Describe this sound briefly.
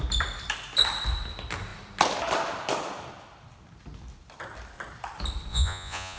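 Table tennis ball struck back and forth with rubber-covered bats and bouncing on the table: quick sharp clicks, each with a short high ping. The clicks come in several short rallies.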